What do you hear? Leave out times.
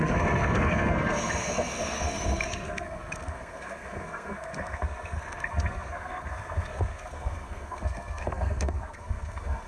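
Underwater sound through a GoPro's waterproof housing.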